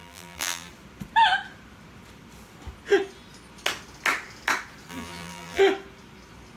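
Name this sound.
laughter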